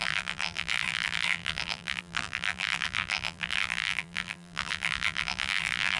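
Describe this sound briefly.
Fast, continuous typing on a Nemo67 mechanical keyboard built with Neon switches, a polycarbonate (PC) plate, full foam and XMI 2551 keycaps: a dense run of key clacks.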